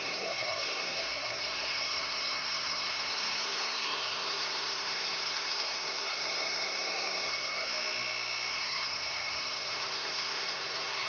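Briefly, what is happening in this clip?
Griot's Garage G21 dual-action polisher switched on and running steadily at about speed 4 to 5, working correcting cream on a correcting pad over car paint. It makes an even motor whine with a low hum.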